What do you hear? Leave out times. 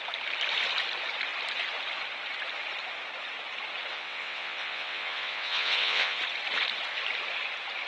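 Shallow river rushing over a riffle: a steady hiss of flowing water that swells louder a few times.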